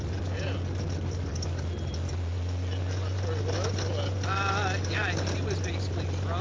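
Race car's engine running steadily at low road speed, a constant low drone heard from inside the cabin.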